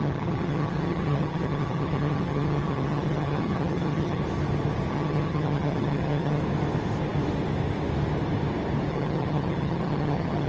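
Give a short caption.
Steady low rumble of a ship's engine and machinery under way at slow speed.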